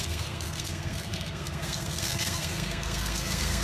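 Gloved hands tossing pieces of fried tofu with sauce in a stainless steel bowl, making an irregular, continuous rustling and squishing.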